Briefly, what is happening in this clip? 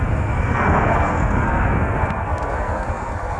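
Airbus A320 jet engines running at high thrust during the take-off roll.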